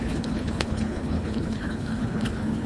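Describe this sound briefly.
Kitten chewing raw tuna fish, small clicks and crunches scattered through, over a steady low hum.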